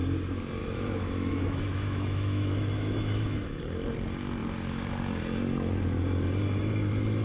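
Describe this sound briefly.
Motorcycle engine running while riding, its pitch climbing and dropping back several times as it accelerates and changes gear.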